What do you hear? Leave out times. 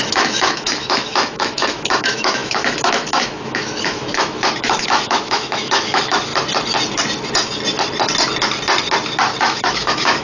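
Wire whisk beating eggs in a ceramic bowl.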